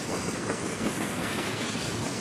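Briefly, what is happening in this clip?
Intermodal freight train's double-stack container cars and trailer flatcars rolling past steadily, a continuous rumble of wheels on rail with faint scattered clicks.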